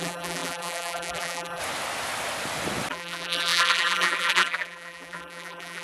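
Shallow river water rushing over stones. Then, after a cut, wet snails poured into a hot wok hiss and sizzle loudly for about a second and a half, settling to a quieter steamy hiss.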